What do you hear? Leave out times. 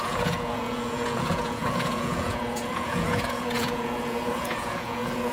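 Electric hand mixer running at a steady speed, its motor giving an even hum with a whine, beaters churning thick cake-mix, butter and egg batter in a ceramic bowl, with a few faint ticks.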